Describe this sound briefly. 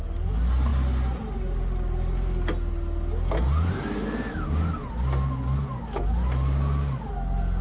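Propane-fuelled Hyster forklift running and revving as it is driven. A steady low engine drone runs under a whine that rises and falls in pitch, with a few sharp clicks.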